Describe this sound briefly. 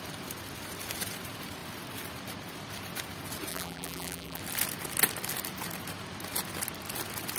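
Plastic packets crinkling as flour is poured out of one and bread slices are pulled from a bread bag, over a faint steady hiss.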